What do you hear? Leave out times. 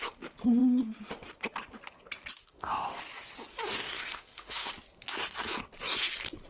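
Close-miked eating sounds: crunching bites into batter-fried chicken, chewing, and noodles being slurped, in irregular bursts one after another.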